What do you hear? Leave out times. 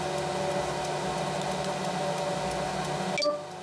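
A steady hum, broken by three short sharp clicks and clinks as a smartphone and its clear plastic case are handled.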